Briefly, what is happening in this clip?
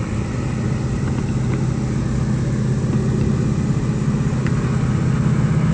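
Diesel locomotive approaching from far off: a low, steady engine drone that grows gradually louder.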